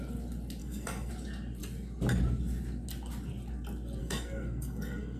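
Metal fork clinking and scraping against a glass bowl of rice, in a handful of separate sharp clicks, the loudest about two seconds in, over a low steady hum.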